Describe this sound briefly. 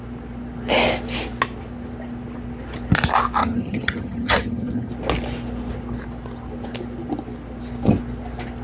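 Hands poking, squeezing and stretching a clay-heavy slime: scattered soft sticky squishes and crackles.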